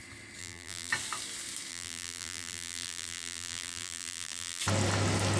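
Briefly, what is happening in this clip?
Slices of sucuk sizzling as they fry in a small stainless-steel pan.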